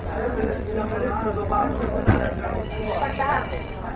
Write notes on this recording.
Mercato Vucciria, h11.00 22/01/2010 (romanlux)